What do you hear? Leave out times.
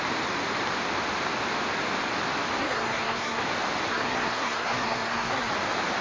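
Waterfall rushing steadily.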